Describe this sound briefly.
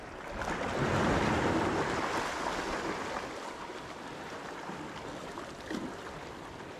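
Small sea waves washing in at the shore, with wind on the microphone.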